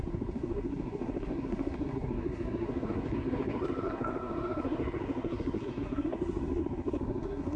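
Firefighting helicopter's rotor chopping in a rapid, steady beat as it flies back over the hill for another water-drop run.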